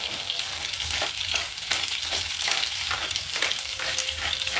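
Cooked pasta sizzling as it is browned in a frying pan: a steady hiss with many small crackles and pops.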